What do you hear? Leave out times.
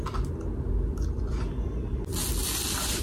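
Packaging being handled and torn open by hand: a few light clicks.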